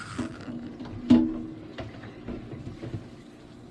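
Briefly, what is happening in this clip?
Water pouring from a stainless-steel pot through a plastic colander into a steel sink as soaked rice noodles are drained. Several sharp knocks follow.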